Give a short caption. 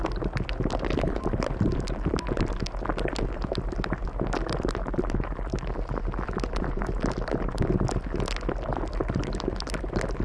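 Water bubbling, a dense crackle that swells louder and softer in waves.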